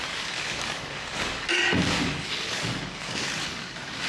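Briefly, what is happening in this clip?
People getting up from their seats: chairs shifting and knocking on a parquet floor, with clothing rustling and shuffling steps.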